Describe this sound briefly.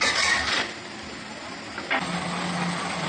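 A metal ladle knocking and scraping against a wok as long beans and pork are stir-fried.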